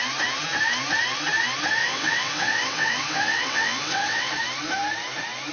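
3D printer's stepper motors whining as the print head moves back and forth, a short rising whine repeating about three times a second.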